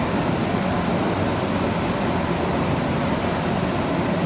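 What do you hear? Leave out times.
Large milling machine running: a steady, unchanging whirring noise with no cutting or knocks.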